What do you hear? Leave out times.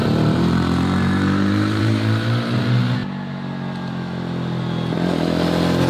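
Motron Revolver 125 motorcycle's 125 cc engine running under load, its pitch rising repeatedly as it accelerates through the gears, with the bike going by at times. The sound breaks off abruptly several times.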